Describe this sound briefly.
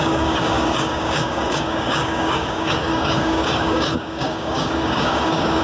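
Norfolk and Western J-class 611 steam locomotive working slowly.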